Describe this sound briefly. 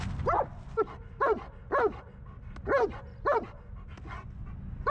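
A dog barking.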